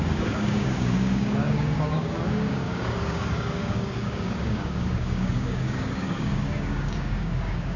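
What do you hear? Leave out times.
Steady city street traffic, with people's voices talking over it through the first two-thirds or so.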